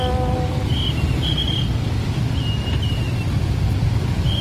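Steady low rumble of many idling motorcycles and road traffic. A horn sounds for under a second at the start, and short high chirps come and go.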